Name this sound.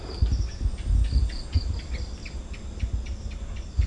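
cricket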